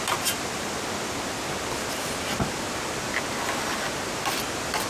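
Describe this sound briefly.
Putty knife tapping and scraping against a wooden wagon-wheel rim while wood filler is spread, giving a handful of sharp, irregular clicks over a steady hiss.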